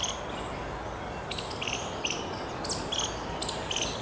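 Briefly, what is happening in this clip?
Small birds chirping again and again in short high notes.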